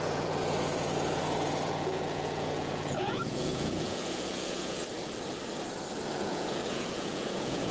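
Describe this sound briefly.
Wood-Mizer LT40 band sawmill engine idling.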